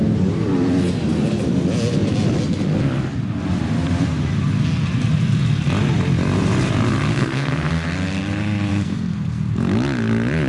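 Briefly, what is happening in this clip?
Several motocross dirt bikes racing past, their engines revving hard and dropping back again and again as the riders work the throttle and shift through the jumps and turns.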